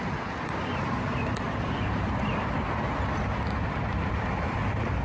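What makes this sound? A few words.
wind noise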